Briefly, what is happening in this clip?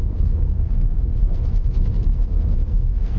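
Steady low rumble of engine and road noise heard inside a small Honda car's cabin as it drives along.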